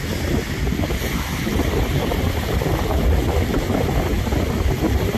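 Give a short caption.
Wind buffeting the microphone, a low, irregular rumble, over small waves washing onto the sandy shore.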